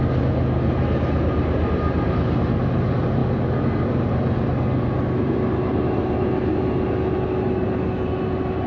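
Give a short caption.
Several BNSF diesel-electric freight locomotives running, a loud steady engine drone with a throbbing low note that swells and fades.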